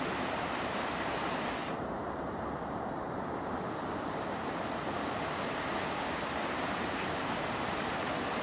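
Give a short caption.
Flood-swollen river rushing through rapids: a steady, loud noise of churning water.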